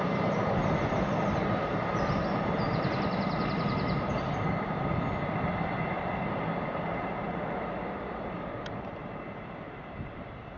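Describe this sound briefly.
Freight train running past on the rails.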